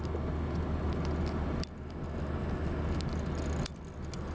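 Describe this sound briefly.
Car cabin while driving on the interstate: a steady low rumble of engine and road noise.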